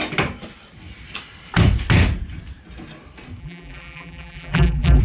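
Sharp knocks and bangs from the metal parts of a SafeRack overhead garage rack being worked into place by hand: two about two seconds in, then three in quick succession near the end.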